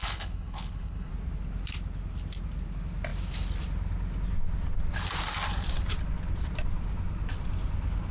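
Dry twigs and branches snapping, crackling and rustling as they are gathered and handled by hand: scattered sharp cracks, with a longer crunching stretch a little past halfway and another near the end.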